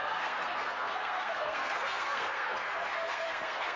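Audience applauding a joke's punchline, a dense, steady clatter of many hands.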